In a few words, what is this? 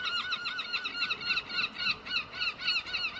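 gull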